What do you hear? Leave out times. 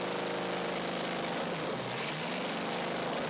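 Chevrolet small-block 350 V8 running on open exhaust manifolds with no pipes.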